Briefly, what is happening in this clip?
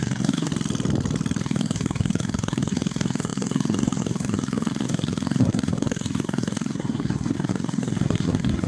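Small motorcycle engine running steadily while riding along, heard from the bike itself, with a steady rushing noise over it.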